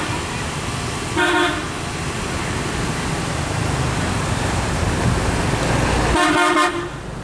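A horn sounds three short toots, one at the start, one about a second in, and a slightly longer one near the end, over the steady low rumble of a tugboat's engine pulling a loaded barge.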